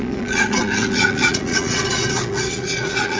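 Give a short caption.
Wire whisk scraping round the bottom of a pan in quick, repeated strokes, stirring a thickening milk gravy.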